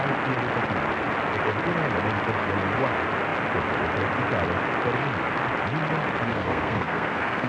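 Long-distance AM radio reception of a 1490 kHz broadcast: a steady hiss of static and noise, with a voice talking faintly underneath, too buried to make out.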